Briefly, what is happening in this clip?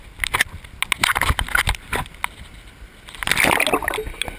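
Sea water sloshing and splashing against a handheld GoPro's waterproof housing at the surface.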